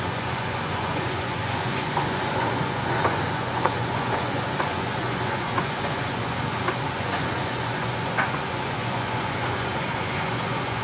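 Steady mechanical whir with a faint hum beneath it. Light clicks and taps come roughly once a second as hands work at the bell housing inspection cover under the car.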